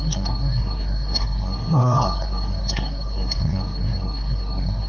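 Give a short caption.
A few scattered computer mouse and keyboard clicks over a steady hum with a faint high whine.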